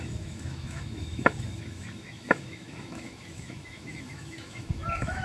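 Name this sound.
knife chopping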